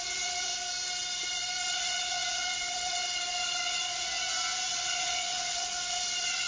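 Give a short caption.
Hubsan H107D micro quadcopter's four small motors and propellers whining steadily in flight, the pitch wavering slightly up and down as it hovers and moves about.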